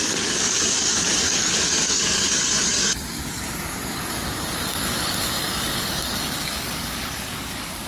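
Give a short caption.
A thick steak sizzling in a frying pan on a gas-canister camping stove.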